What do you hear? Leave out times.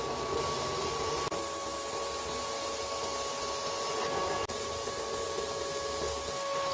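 Steady whine and rush of a vacuum extracting dust through the drill-press sanding table's dust port, with the drill press spinning the sanding drum; the pitch holds level, with small changes in the hiss.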